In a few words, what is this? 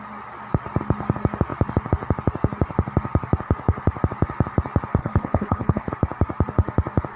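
phone tapping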